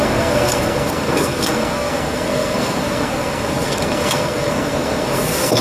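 Steady workshop hum with a few faint clicks from handling a cast organ-metal sheet and a dial thickness gauge, then one sharp knock near the end.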